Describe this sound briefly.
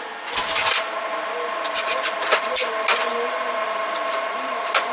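Light clicks and knocks as a speed square and saw are set on a redwood fence board.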